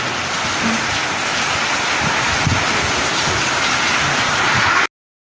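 Heavy rain falling steadily onto a yard of standing water, with a single low thump a little under halfway through. The sound cuts off suddenly near the end.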